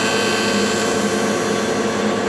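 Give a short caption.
Spindle shaper with a power feeder running steadily while a curved wooden workpiece in a radius jig is fed past the cutter: a loud, even machine hum with several held tones.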